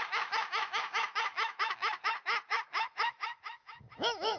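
A man imitating yapping puppies with his voice into a microphone: a fast run of short, high yelps, about six a second. After a brief break near the end, the yelps come again, each rising and falling in pitch.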